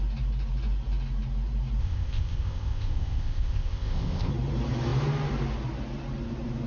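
LS-based V8 engine idling steadily, then revved once about four seconds in, its pitch rising and falling back toward idle near the end.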